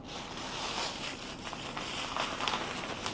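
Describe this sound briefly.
Plastic wrap and a zipper freezer bag crinkling as plastic-wrapped portions of raw meat are handled in the bag.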